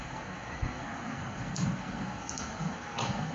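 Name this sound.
computer mouse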